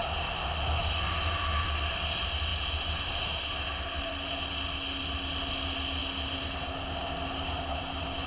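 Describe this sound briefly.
Motorcycle cruising at a steady speed: engine running evenly under heavy wind rush on the camera microphone.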